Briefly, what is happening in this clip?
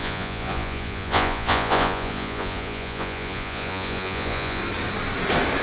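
Model trains running on a layout track, with an uneven clatter of clicks from the moving trains.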